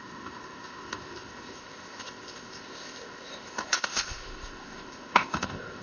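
Metal parts of a common rail high pressure pump knocking and clinking against the pump housing as they are pulled out of its bore by hand. A cluster of clicks comes about four seconds in, the loudest fading out over about half a second, and another sharp click follows about a second later, over a steady background hum.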